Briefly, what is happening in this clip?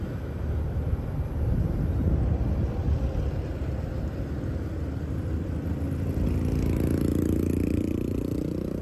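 City street traffic heard from a moving motorbike: a steady low rumble of engines and road noise.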